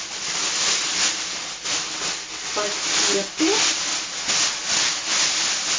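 Large thin plastic tyre-storage bag rustling and crackling as it is unfolded and shaken open.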